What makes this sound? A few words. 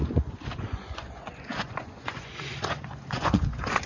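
footsteps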